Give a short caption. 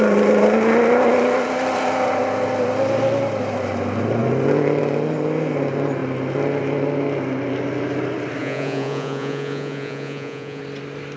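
Off-road rally car engines revving hard as the cars drive through a dirt stage one after another, the pitch repeatedly climbing and dropping with throttle and gear changes.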